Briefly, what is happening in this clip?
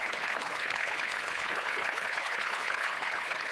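Large concert audience applauding: dense, steady clapping.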